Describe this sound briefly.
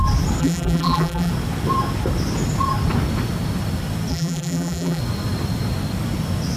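Hill partridge (puyuh gonggong) calling.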